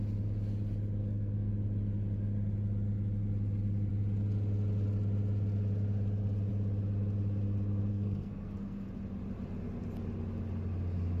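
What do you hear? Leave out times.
A car engine running steadily at a held speed, with a deep drone.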